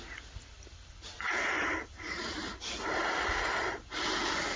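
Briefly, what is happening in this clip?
A Border Collie breathing hard during a grand mal seizure episode.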